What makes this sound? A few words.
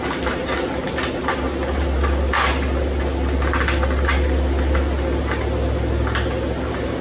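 chain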